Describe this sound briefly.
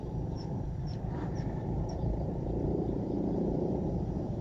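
Outdoor ambience.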